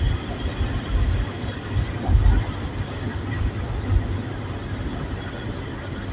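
Steady road and engine noise heard inside the cab of a large vehicle, a bus or truck, driving at speed. An uneven low rumble swells and fades several times.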